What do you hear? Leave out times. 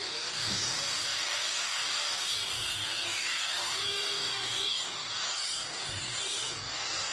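Handheld electric cutter with its disc grinding a groove into a brick wall, running continuously.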